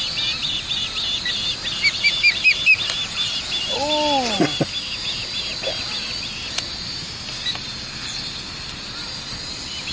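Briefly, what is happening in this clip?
Osprey calling.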